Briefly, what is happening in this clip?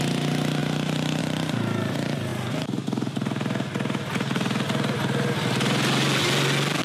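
Small four-stroke go-kart engine running under throttle as the off-road kart drives, its pitch rising and falling.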